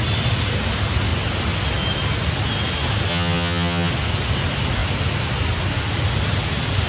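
Wind noise on the microphone: a steady low rumble under an even hiss.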